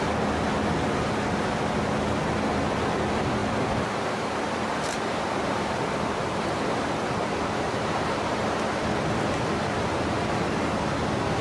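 Steady rushing noise aboard the MS Nordkapp under way, wind and water wash blended together, over a thin low steady hum from the ship. Two faint clicks sound about four and a half and eight and a half seconds in.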